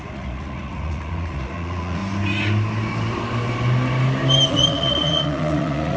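Sydney Trains B-set (Waratah Series 2) double-deck electric train slowing as it pulls into the platform, its traction motors whining in a stack of tones that climb in steps while the sound grows louder. A short high tone sounds about four seconds in.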